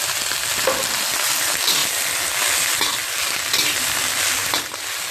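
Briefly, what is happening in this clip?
Shredded cabbage sizzling in hot oil in a metal wok as it is stir-fried.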